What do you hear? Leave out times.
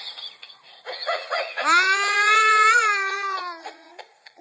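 Toddler laughing hard: quick bursts of giggles.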